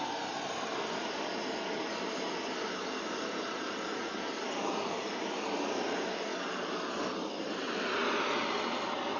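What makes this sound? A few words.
drill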